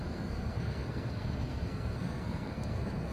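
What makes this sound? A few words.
ambient noise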